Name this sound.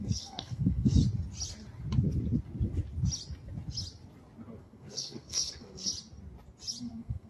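bird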